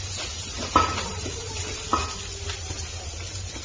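Chopped greens dropped into hot oil and popped mustard seeds in a steel cheenachatti (kadai), sizzling steadily. A utensil knocks against the pan twice, once about a second in and again about two seconds in, each with a brief metallic ring.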